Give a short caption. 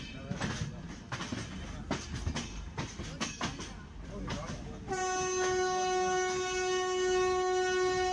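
Mysuru–Chennai Shatabdi Express running at speed, its wheels clattering over rail joints and points in a fast, uneven run of clicks.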